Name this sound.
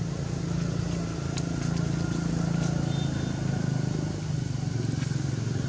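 engine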